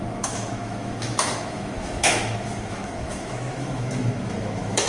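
Old 35mm cinema film projector running with a steady mechanical hum. Four sharp knocks sound over it, the last near the end.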